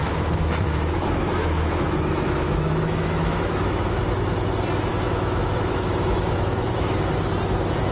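Heavy tow truck's diesel engine running steadily as the truck drives slowly, with tyre noise on a wet road and a thin, faint high whine above the drone.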